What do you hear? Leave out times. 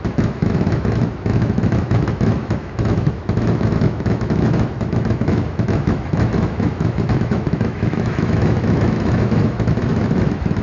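Kerala temple-festival fireworks (vedikettu): a dense, unbroken barrage of exploding firecrackers and aerial shells. The bangs follow so closely that they run together into one continuous, heavy din.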